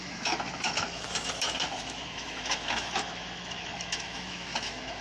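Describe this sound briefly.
Doosan DX140 wheeled excavator's diesel engine running steadily under hydraulic load, with frequent irregular sharp cracks and scrapes as the bucket drags through soil and brush.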